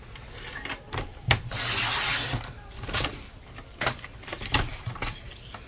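Inspiro paper trimmer cutting a sheet of paper: the blade carriage is slid along its rail with a short, dense hiss about one and a half seconds in. Around it come sharp clicks and taps from the trimmer and the paper being handled.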